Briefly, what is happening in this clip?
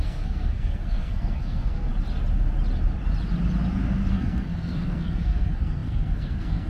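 Footsteps of someone walking on pavement, over a steady low rumble.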